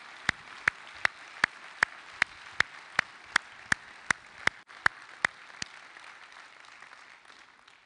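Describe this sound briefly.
Congregation applauding.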